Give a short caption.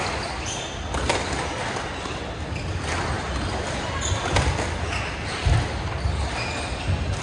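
Squash rally: the ball is struck by rackets and smacks off the court walls again and again, with shoes squeaking and footsteps thudding on the wooden floor. It echoes in the enclosed court.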